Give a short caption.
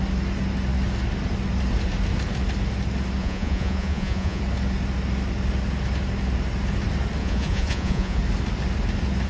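Bus engine and road noise during the ride: a steady, unbroken low drone with a constant hum, without any change in speed or pitch.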